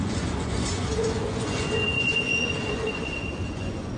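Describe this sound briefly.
Double-stack intermodal freight cars rolling past close by: a steady heavy rumble of steel wheels on rail. Thin, high wheel squeals come and go.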